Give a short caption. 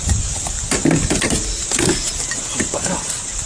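Scattered clicks and knocks from fishing gear being handled on a kayak while a fish is played.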